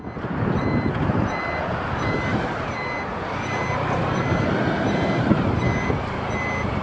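Honda Pan European ST1100's turn-signal warning beeper sounding in an even beat, about three short beeps every two seconds, over the bike's V4 engine and wind noise while riding through a roundabout. The sound fades in at the start.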